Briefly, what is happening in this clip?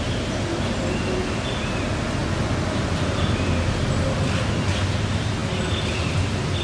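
Steady low rumble of city background noise, with several faint, short chirps of small birds scattered through it.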